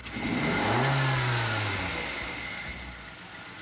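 Car engine running with one spark plug out for a running compression test, revved once as the throttle is snapped open. A click comes just before; the engine's pitch climbs quickly for about a second, then falls back toward idle as it quietens.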